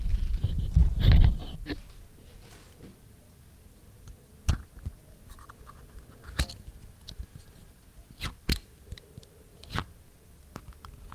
Sound effects > Other mechanisms, engines, machines
oven button press
Oven buttons being pushed
oven, plastic, button, mechanical